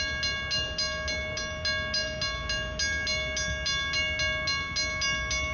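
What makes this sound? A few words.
crossing bell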